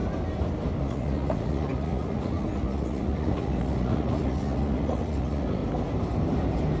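Escalator running, a steady low mechanical rumble.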